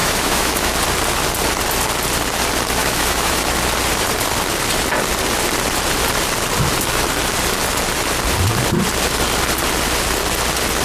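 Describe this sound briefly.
Steady rain falling.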